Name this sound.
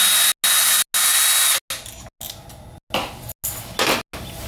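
cordless drill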